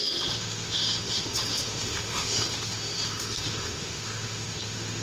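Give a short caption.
Metal spoon clinking and scraping against a small stainless-steel bowl.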